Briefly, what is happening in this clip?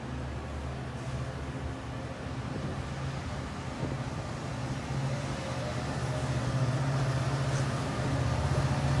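Train at a station.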